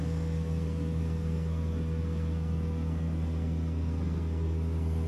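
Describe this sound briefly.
Compact excavator's diesel engine running at a steady speed as it lifts a long steel H-beam, a constant low drone with no change in pitch.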